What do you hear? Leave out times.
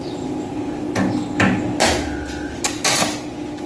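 Stick (arc) welding.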